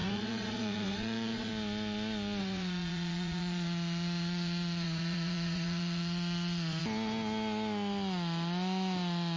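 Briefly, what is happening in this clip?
Stihl chainsaw cutting through a pine trunk at full throttle.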